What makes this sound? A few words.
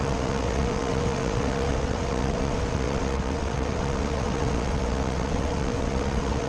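fire engine siren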